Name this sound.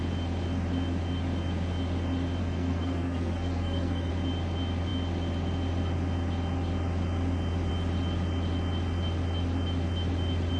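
transporter engine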